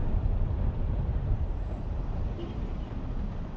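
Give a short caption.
Winnebago Revel 4x4 camper van on a Mercedes Sprinter chassis driving slowly, a steady mix of engine and road noise.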